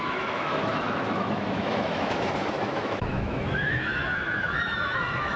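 Giant Dipper wooden roller coaster train rumbling along its track, with riders screaming on the drop. The rumble grows heavier about halfway through.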